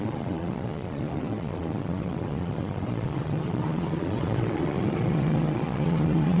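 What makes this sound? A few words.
traffic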